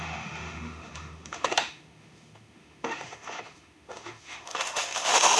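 Hands opening a cardboard box: scattered light clicks and taps of the cardboard, then rustling and crinkling packaging from about four and a half seconds in.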